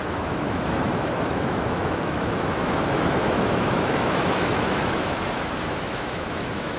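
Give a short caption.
Surf breaking and washing up onto a sandy beach, a steady rush of water that swells and eases as the waves come in.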